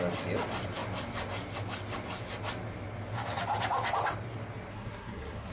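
Paintbrush scrubbing oil paint onto a canvas in quick, short, scratchy strokes, over a steady low hum.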